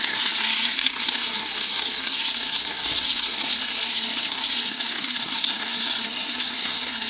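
Vintage film projector running, a steady mechanical whirr with hiss and a low hum under it.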